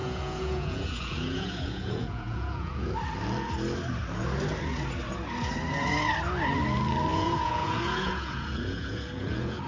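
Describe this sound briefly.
A Nissan 200SX and a Mercedes 190 drift car in a tandem drift run.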